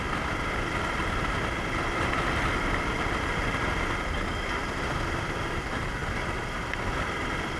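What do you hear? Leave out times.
Yamaha DragStar Classic's V-twin engine running steadily while the motorcycle cruises along a road, mixed with a constant rush of wind and road noise.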